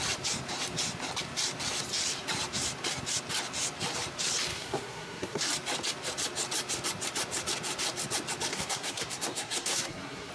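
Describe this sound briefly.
Sanding block rubbed in quick back-and-forth strokes over the painted side of a cardboard chipboard box, knocking back a coat of antiquing cream; the strokes stop briefly a couple of times.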